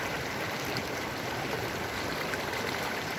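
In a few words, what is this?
stream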